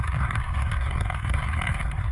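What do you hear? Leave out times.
ATV engine on a quad fitted with a snow track kit, running steadily under load through deep snow, its pitch rising and falling several times with the throttle.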